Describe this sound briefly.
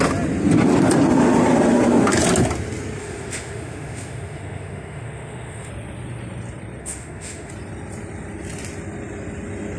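Sliding side door of a Toyota Hiace van being opened: a couple of latch clicks.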